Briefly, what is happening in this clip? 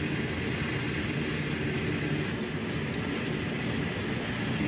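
Fokker 50 turboprop airliner in flight: a steady drone of engines and propellers.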